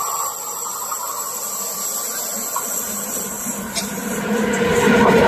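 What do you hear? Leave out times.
Freight train hauled by two ČD Cargo electric locomotives approaching and passing close by. A steady hiss while it is still distant.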